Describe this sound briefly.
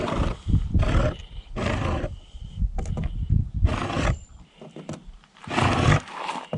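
Handheld torch flame burning with a rough rush that surges and drops unevenly, heating a fresh JB Weld epoxy patch so trapped air bubbles rise out.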